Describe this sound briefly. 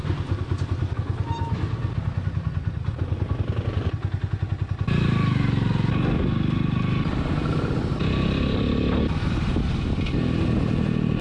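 Motorcycle engine running at low revs with an even pulse.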